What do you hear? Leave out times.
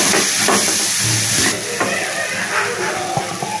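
A spoon scrapes and scoops cooked bitter gourd and potato stir-fry out of a pan into a serving bowl, in a series of short scrapes and clinks.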